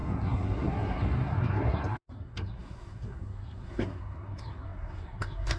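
A steady low rumble that drops out for a moment about two seconds in, followed by a few light clicks and taps of hands working the metal fittings of an RV propane regulator.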